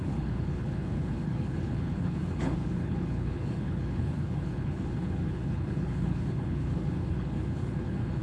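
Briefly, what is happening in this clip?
Steady low mechanical rumble with a faint constant hum, unchanging throughout, typical of a ship's running machinery heard on board.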